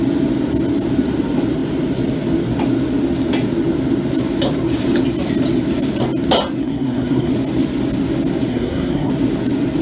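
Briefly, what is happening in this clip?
Food sizzling in a steel wok over a gas wok burner, with the steady rush of the burner, while a ladle stirs and scrapes, clinking against the wok now and then.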